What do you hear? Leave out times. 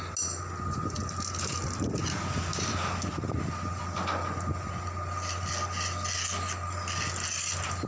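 Irregular scraping and rubbing as dirt is cleaned off a steel wheel loader bucket, over a steady low machinery drone and a thin steady whine.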